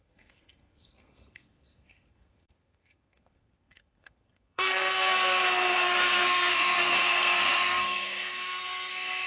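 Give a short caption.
Handheld rotary tool with a small grinding-stone bit, running and grinding inside an aluminium can bottom.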